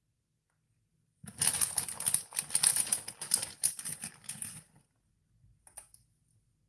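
Plastic bag of shredded cheese crinkling and rustling in a dense crackle as it is shaken out over a pizza. It starts about a second in and stops about four and a half seconds in.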